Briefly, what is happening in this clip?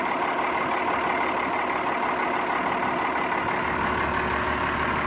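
Cummins diesel engine of an Etnyre K-series chip spreader idling steadily, heard up close in the engine bay, with a steady whine over the engine note.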